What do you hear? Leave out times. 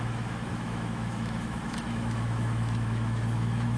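A Class 221 Super Voyager diesel multiple unit pulling away, its diesel engines revving up in steps as it gathers speed.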